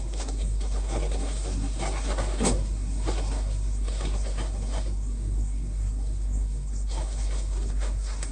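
Steady low hum of a running Nibe air-to-water heat pump system's indoor equipment while it heats the hot water store, with faint scattered clicks and a single sharp knock about two and a half seconds in.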